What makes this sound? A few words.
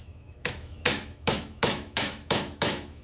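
hammer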